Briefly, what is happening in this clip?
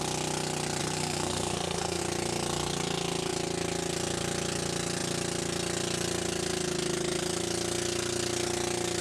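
Small fishing boat's engine running steadily at a constant speed.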